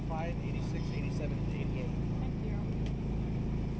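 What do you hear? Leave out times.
A steady low engine hum runs without a break, with faint voices in the background.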